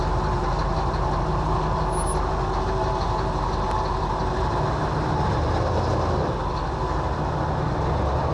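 Engine of a Fleetwood Flair Class A motorhome running at low speed as it pulls away and turns. The sound swells for about a second around five and a half seconds in, then drops back to a steady running hum.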